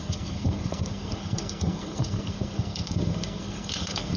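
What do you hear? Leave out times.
Fire crackling with irregular sharp pops, a few louder than the rest, over a steady low hum.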